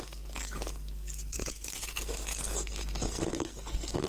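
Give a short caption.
A person biting and chewing a large block of colored ice.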